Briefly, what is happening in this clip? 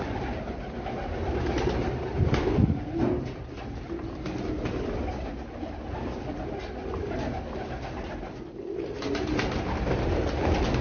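Flock of domestic pigeons cooing over and over while feeding, with the ticking of beaks pecking corn from a dish.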